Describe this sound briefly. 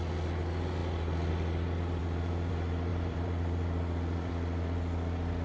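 IFA W50LA truck's four-cylinder diesel engine running steadily at low revs under load as the truck crawls off-road.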